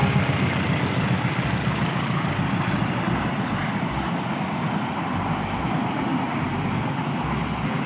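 Passenger train passing close by: the diesel locomotive's horn cuts off just after the start, then its engine rumbles past and the coaches follow with a steady rushing of wheels on rails. The sound fades slowly as the train moves away.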